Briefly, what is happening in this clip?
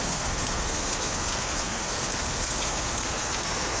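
Steady rain pouring, with overflowing gutters spilling and sharp individual drips splashing throughout.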